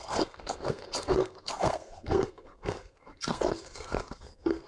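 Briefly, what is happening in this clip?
Pieces of sweet ice bitten and crunched between the teeth, close to the microphone.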